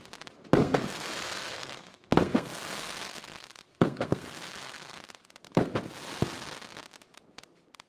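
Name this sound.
fireworks battery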